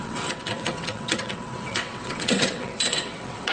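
Irregular light clicks and clacks of hand tools and small parts being handled in a workshop.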